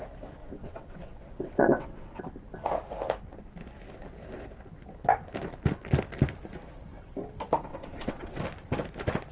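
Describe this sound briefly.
Wooden tamping sticks thumping sawdust down inside plastic mushroom fruiting bags, with irregular dull knocks.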